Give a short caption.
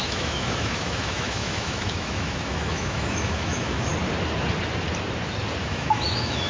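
Steady rain falling.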